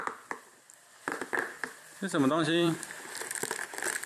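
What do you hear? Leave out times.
A cardboard LEGO advent calendar door being poked open and a small clear plastic parts bag crinkling as it is pulled out and handled, with irregular clicks and rustles.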